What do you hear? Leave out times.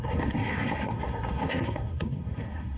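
Handling sounds of gear as a ferro rod and striker are fetched.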